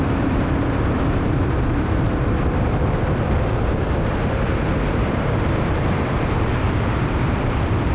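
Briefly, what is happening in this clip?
Onboard sound of a Formula Vee's 1200cc air-cooled Volkswagen flat-four running hard at sustained high revs, under heavy wind and road noise.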